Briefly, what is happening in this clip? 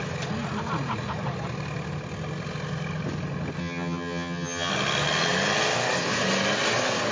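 Rock crawling buggy's engine revving up and down in repeated bursts as it claws up a rock face.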